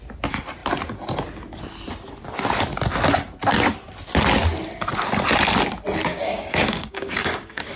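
Hard plastic parts of a corner shoe rack being handled and fitted together: irregular clicks, knocks and rattles of plastic on plastic, loudest in the middle.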